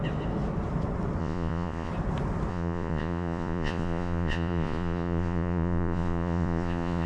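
Short bird calls now and then over a steady low outdoor city rumble; the clearest two come about three and a half seconds in, half a second apart.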